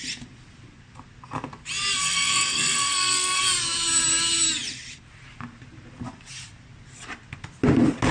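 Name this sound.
electric screwdriver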